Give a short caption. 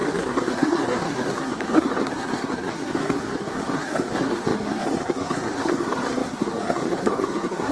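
Sled sliding fast down a packed-snow trail: a steady scraping rumble of the sled on the snow, with a few sharp knocks.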